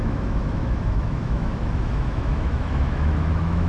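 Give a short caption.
Road traffic as heard from a bicycle: cars and larger vehicles running past over a steady road rumble.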